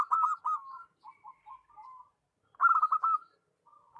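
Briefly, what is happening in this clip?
Zebra dove (perkutut) cooing.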